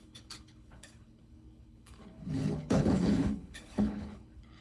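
Frying pan and dishes clattering as they are handled: a loud scraping clatter about three seconds in, a shorter one a second later, and a sharp knock at the end.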